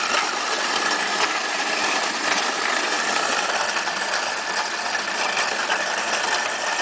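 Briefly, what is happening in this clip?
InSinkErator sink food waste disposer running steadily, grinding vegetable scraps and rotten grapes into a slurry with tap water running through it.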